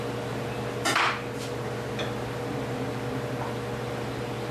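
Metal spoon clinking against glass measuring cups of heated liquid soft plastic as it is stirred before injecting. There is one sharp clink about a second in and a few fainter taps after it, over a steady low hum.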